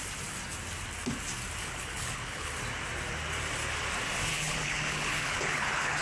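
Hand-lever plastic cup sealing machine in use: one sharp click about a second in, over a steady low hum and a hiss that grows louder near the end.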